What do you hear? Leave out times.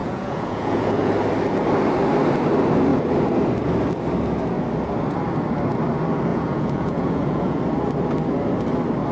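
Propeller airliner rolling along the runway after touchdown, heard from inside the cabin: a loud, steady noise of engines, propellers and tyres.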